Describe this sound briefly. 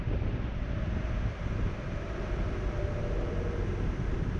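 Wind buffeting a bonnet-mounted microphone on a moving Mazda MX-5 NB, with the car's inline-four engine and intake running steadily underneath.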